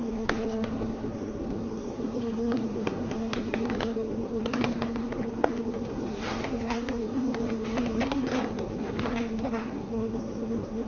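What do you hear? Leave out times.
A cardboard box and kraft paper coffee bags being handled: scattered taps, clicks and short paper rustles as the box lid is opened and a bag is lifted out. A steady low hum runs underneath.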